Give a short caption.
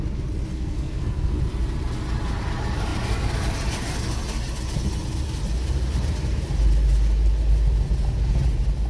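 Car driving on a wet road, heard from inside the car: a steady low rumble of engine and tyres, with swells of hiss now and then.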